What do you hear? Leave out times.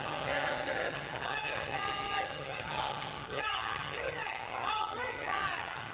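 Youth basketball game sounds on a hardwood gym floor: sneakers squeaking, indistinct shouting voices, and a basketball being dribbled.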